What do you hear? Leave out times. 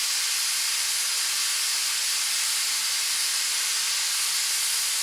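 A row of aluminium pressure cookers on gas burners venting steam past their whistle weights together at full pressure: a steady, very loud hiss that does not break.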